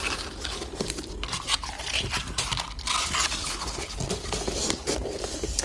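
Ribbon and wrapping paper rustling and crinkling in irregular bursts as hands draw ribbon off its roll and around a paper-wrapped gift box, with small clicks and taps of handling.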